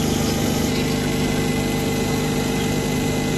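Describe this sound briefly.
Steady mechanical hum of an aquarium pump running, a few fixed low tones over a faint hiss.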